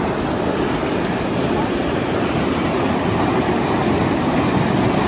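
Mountain stream rushing through rocky rapids: a steady, even rush of white water over boulders.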